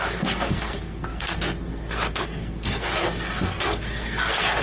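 Notched trowel scraping and combing thin-set mortar in a series of short, irregular strokes.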